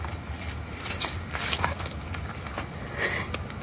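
Green, unripe luffa skin being torn and peeled by hand off the fibrous sponge inside: scattered faint crackles and snaps over a low steady rumble.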